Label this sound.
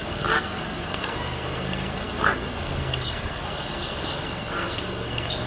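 bird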